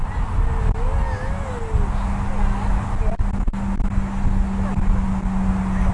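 Loud, low rumble of wind buffeting the microphone, with a wavering high vocal call about a second in and a steady low hum from about two seconds in.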